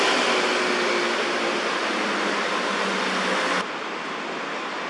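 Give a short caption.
Steady city traffic noise.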